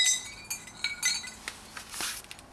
Soundscapes > Urban
Small metal tubes shuffled around on a concrete floor. Recorded with a Zoom h1n.